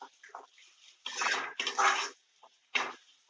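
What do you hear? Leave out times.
Metal spatula scraping and stirring a thick spice mixture in an aluminium kadhai, in about five irregular rasping strokes.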